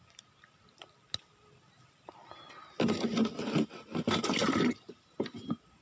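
Close rustling and scraping right at the microphone for about two seconds, starting about three seconds in, with a few lighter rustles just after. A single sharp click comes a little over a second in.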